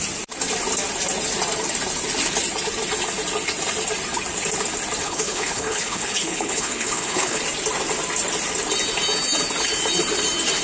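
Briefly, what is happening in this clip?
Steady bubbling and gushing of water in an aquarium tank, from its air bubbler and filter pump.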